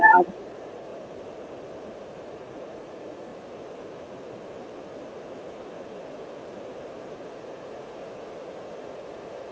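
A brief voice sound at the very start, then a steady, faint background hum of room noise with no rhythm or events, which cuts out abruptly just after the end.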